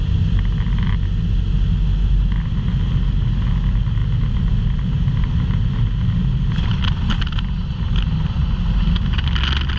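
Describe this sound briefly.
Ultralight aircraft's engine and propeller droning steadily, heard from inside the cabin with rushing air.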